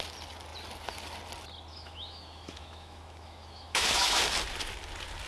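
Light rustles and clicks of a lightweight tent being pitched on dry leaf litter, with a bird chirping briefly near the middle. About three and a half seconds in, a sudden, louder and sustained rustling of fabric and dry leaves starts.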